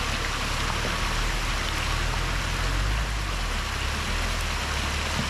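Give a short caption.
Off-road 4x4 engine running at low revs, its low rumble shifting in pitch a few times, under a steady rushing hiss.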